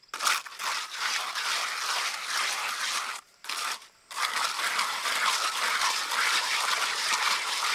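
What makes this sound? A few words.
trowel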